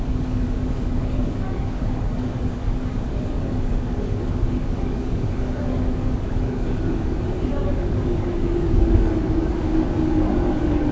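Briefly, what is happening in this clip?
Tobu 6050 series electric train approaching and pulling into the platform, growing steadily louder with the rumble of wheels on rail and a motor whine that shifts in pitch.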